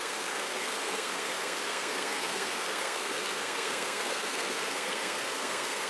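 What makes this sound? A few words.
rushing ambience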